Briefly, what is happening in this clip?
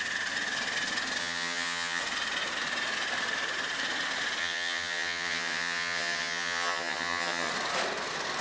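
Miniature ride-on live-steam locomotive hauling a passenger train: a steady hiss of steam and running noise.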